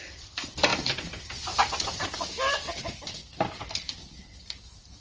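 Chickens clucking, a few short calls near the middle, with scattered light knocks.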